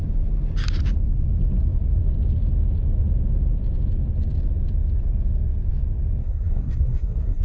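Steady low rumble of a vehicle driving slowly along a rough, wet paved road. There is a brief rattle about half a second in and a few light ticks near the end.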